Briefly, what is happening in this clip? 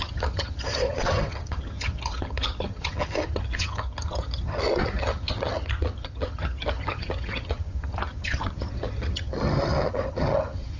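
Close-miked eating of spicy hot pot: wet chewing and mouth smacking.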